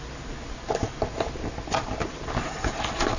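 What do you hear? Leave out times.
Plastic wrapping crinkling and tearing as a Panini Select hybrid trading-card box is opened, with foil card packs rustling as they are pulled out and set down. Scattered crackles and light taps throughout.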